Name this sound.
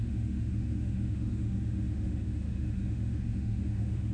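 car engine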